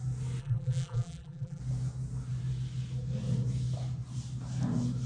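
Felt duster wiping a chalkboard in repeated strokes, about two a second, over a steady low hum.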